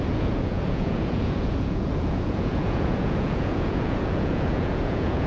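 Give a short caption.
Pacific Ocean surf breaking offshore, a steady, unbroken wash of waves, with wind buffeting the microphone.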